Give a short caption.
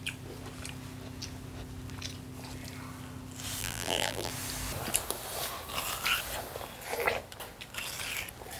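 Two children biting into and chewing juicy watermelon slices close to a clip-on microphone: repeated wet crunches and chewing.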